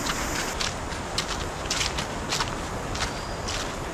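Footsteps on a dirt path strewn with dry fallen leaves: an irregular series of light crunches, about two a second.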